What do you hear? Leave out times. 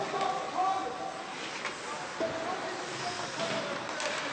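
Ice hockey play in an indoor rink: a scatter of sharp cracks and knocks from sticks, puck and bodies hitting the boards.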